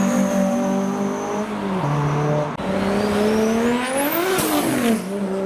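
Five-cylinder car engine running, then revved. Its note holds steady, dips briefly, then climbs for about two seconds to a peak and drops back.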